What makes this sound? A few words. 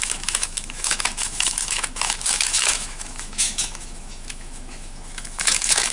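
foil bag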